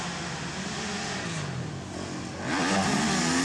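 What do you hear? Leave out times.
Motocross dirt bike engines racing, revving up and down through the gears.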